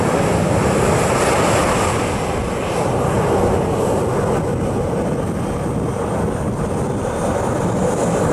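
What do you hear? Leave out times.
Boeing 737-800's CFM56-7B jet engines running at taxi power, a continuous rushing jet noise that swells and eases as the airliner taxies past.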